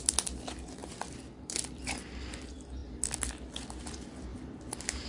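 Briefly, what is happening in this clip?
Homemade slime being stretched, squeezed and pressed by hand, giving off irregular small sticky clicks, pops and crackles.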